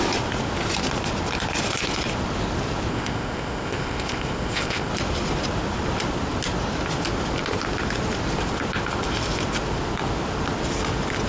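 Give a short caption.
Origami paper being handled, creased and glued by hand: scattered light crinkles, rustles and small clicks at irregular intervals.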